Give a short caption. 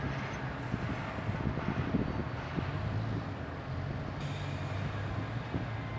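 Rail crane's engine running steadily, with a few sharp knocks scattered through.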